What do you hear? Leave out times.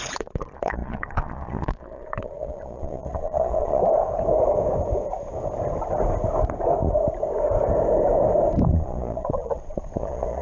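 Muffled underwater sound from a GoPro dipped below the sea surface while snorkelling.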